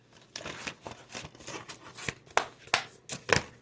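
Handling noise as hands move a plastic disc case near the microphone: a run of short rustles and clicks. The sharpest come in the last second and a half.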